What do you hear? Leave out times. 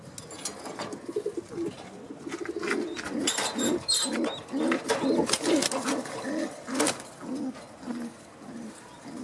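Gorguero pouter pigeons cooing.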